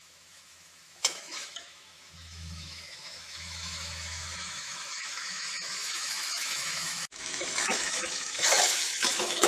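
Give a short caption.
Boneless chicken pieces sizzling in oil in a steel kadai while a metal spoon stirs them, scraping and clinking against the pan many times.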